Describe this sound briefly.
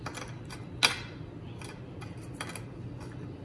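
Vanilla wafer cookies being set down one at a time in a glass baking dish: light, uneven clicks and taps of the cookies on the glass and on each other.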